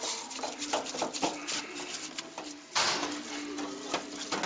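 Greasy engine parts being scrubbed and scraped in a solvent parts washer to break up the heavy grease: rapid, irregular rasping strokes with light metal clinks, louder for a moment about three seconds in.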